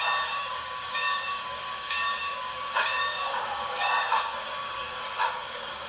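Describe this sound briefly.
Steam locomotive sound from an HO scale model locomotive.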